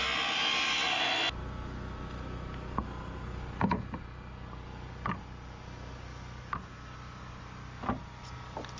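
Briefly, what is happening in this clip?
Makita track saw running on its guide rail, cutting through composite deck boards.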